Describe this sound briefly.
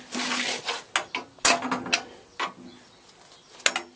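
Metal parts of a refrigeration compressor clinking, tapping and scraping as the valve plate is worked loose from the cylinder block.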